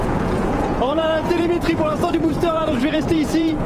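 Roar of the SpaceX Starship rocket's engines during lift-off, a dense rumble that dominates the first second. From about a second in, an excited, high-pitched voice speaks over the fainter roar.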